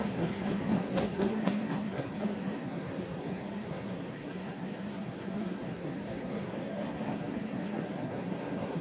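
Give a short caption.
BNSF freight train of covered hopper cars rolling past, wheels clicking over the rails in an uneven clickety-clack over a steady rumble.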